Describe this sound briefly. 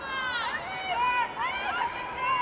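High-pitched voices calling out in quick overlapping shouts whose pitch slides up and down, with no clear words.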